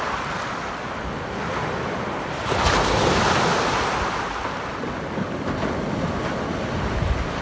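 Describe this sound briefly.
Small waves breaking and washing up a gravel beach.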